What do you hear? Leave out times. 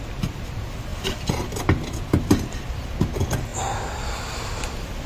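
Scattered light knocks, clicks and scrapes as a square steel tube is set on a small cinder-block furnace and the inside of the furnace is worked by hand.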